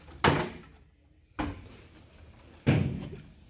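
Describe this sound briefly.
Heavy doors banging shut.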